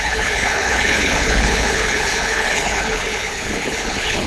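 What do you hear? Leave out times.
Intermodal freight train rattling through the station at speed: a loud, continuous rush of wheels and wagons with a steady high tone over it and scattered clicks from the rail joints.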